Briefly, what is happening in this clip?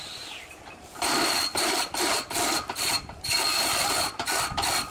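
A tool rasping against wood in repeated strokes: short, choppy strokes in the first part.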